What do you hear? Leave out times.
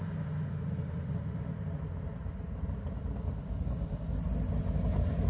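Factory Five Mk3.1 Cobra replica roadster's engine running and revving.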